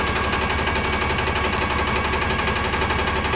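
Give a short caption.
Natural-gas Freightliner M2 garbage truck running steadily while its Amrep automated side-loader arm empties a cart, with a few sharp bangs of the cart against the hopper.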